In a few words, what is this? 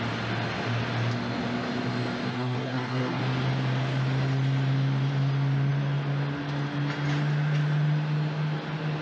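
jet engine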